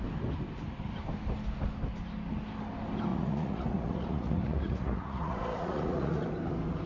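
Wind rumbling on the microphone, with a steady engine drone from a passing vehicle that comes in about a second in and fades out near the end.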